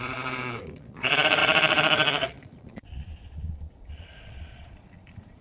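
Sheep bleating: two calls in a row, the second louder and about a second long.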